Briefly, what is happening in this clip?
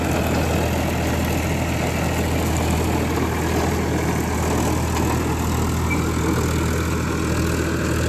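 Escorts Digitrac tractor's diesel engine running steadily under load as it drives a rotavator through dry stubble, with the noise of the working rotavator under it.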